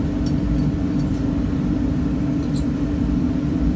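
Steady low hum of laboratory equipment, with a few faint, high-pitched glassy ticks as a glass dropper and test tube are handled.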